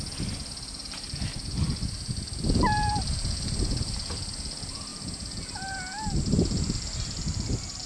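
A dozing calico stray cat answers the stroking with two short, soft meows. The first, about two and a half seconds in, drops in pitch; the second, about five and a half seconds in, wavers. Both are heard over low rumbling noise on the microphone.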